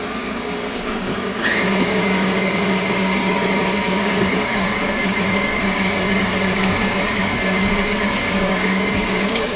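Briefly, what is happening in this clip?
KitchenAid Heavy Duty stand mixer running, its flat beater mixing a wet dough in a stainless steel bowl: a steady motor whine.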